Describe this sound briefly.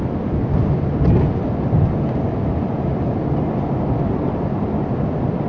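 Inside a moving city bus: steady engine and road noise with a low hum, broken by three brief thumps.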